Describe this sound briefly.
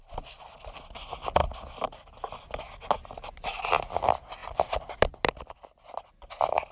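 Close, irregular scraping and rubbing with many sharp clicks and knocks: handling noise while working around a jet ski's open engine bay.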